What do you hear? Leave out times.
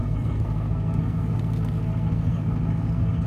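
An engine running at a steady speed.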